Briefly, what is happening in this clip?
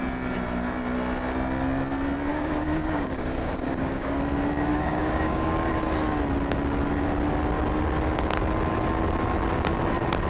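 KTM Duke 390 motorcycle engine running under way at a fairly steady pitch, dipping briefly a few times, with wind and road noise underneath.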